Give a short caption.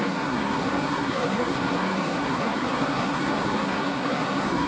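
Old stationary engine power unit running at a steady speed, belted to drive a vintage sawmill.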